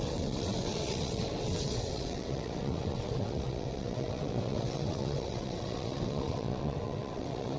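N700A Shinkansen train pulling out of the station, its cars rolling past close by with a steady rumble.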